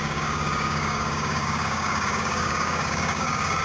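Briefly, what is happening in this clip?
Small diesel engine of a one-ton mini excavator running steadily.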